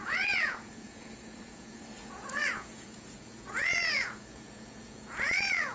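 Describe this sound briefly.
Small kitten mewing repeatedly.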